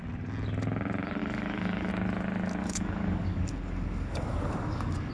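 Street traffic: a vehicle engine swells and fades as it passes, over a steady low engine hum. A few light clicks come from handling the plastic phone holder on the handlebars.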